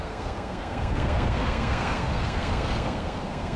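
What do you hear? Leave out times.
Sea surf washing against rocks, with wind buffeting the microphone.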